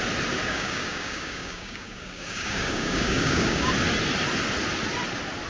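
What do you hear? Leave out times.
Small waves washing up on a sandy beach.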